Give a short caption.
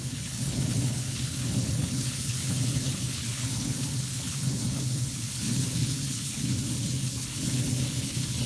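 Bacon-wrapped meatballs sizzling on a pellet grill's grate, a steady hiss over a strong low rumble.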